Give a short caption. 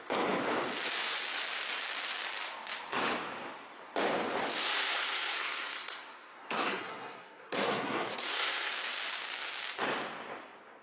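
Shogun Sizzler 16-shot 500 gram firework cake firing shot after shot, more than a dozen in all. Each shot starts with a sharp pop.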